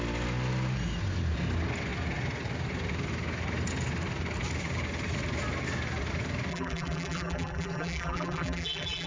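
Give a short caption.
Engine and road noise heard from inside a moving jeepney in city traffic.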